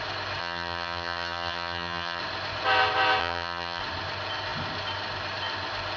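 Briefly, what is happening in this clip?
Soundtraxx Tsunami 2 sound decoder in an HO-scale Amtrak P32-8BWH model locomotive, playing a steady diesel engine sound through its small onboard speaker.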